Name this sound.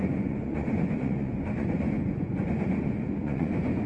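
freight train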